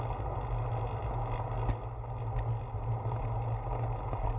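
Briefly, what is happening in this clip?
Steady low rumble of wind and road vibration picked up by a handlebar-mounted GoPro Hero 4 on a bicycle riding a paved trail, with a few faint clicks and rattles.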